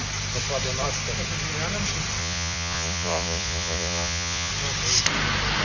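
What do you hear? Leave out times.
Steady low hum of a motor running, with faint voices in the background.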